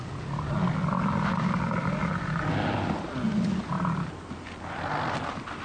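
American bison bulls bellowing as they fight head to head: one long, low bellow starting about half a second in, then two or three shorter ones.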